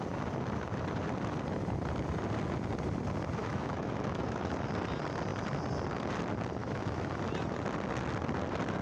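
Steady wind noise on the microphone, the rush of air from moving in the open along a road.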